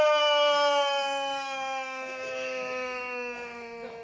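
A long, held scream sliding slowly down in pitch and fading away: a falling scream, as of a man plunging from a shattered window.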